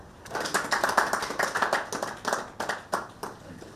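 A small group of people clapping briefly for about three seconds, preceded by a single sharp knock at the very start.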